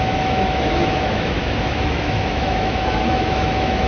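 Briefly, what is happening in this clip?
Steady rumbling room noise with a constant mid-pitched hum, and a few faint clicks.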